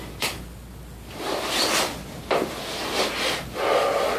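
A cigarette being lit: a lighter clicks sharply about half a second in and again about two and a half seconds in, with soft breathy drags and exhales between and after.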